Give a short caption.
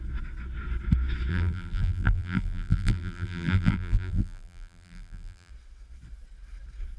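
Wind buffeting the microphone of a rider-worn action camera as a low rumble, with scattered knocks and rustles from the camera jostling.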